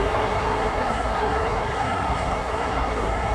Westend, Berlin, Germany - Berlin's loudest sonic place?
This S-Bahn station sits in the middle of 2 motorways - the busiest route in and out of the city. Waiting there one is constantly surrounded and immersed in traffic. Sometimes you can't even hear the trains arriving. The Berlin Senate's publication on city noise describes this as Berlin's noisiest spot.
4 November 2014, 12:51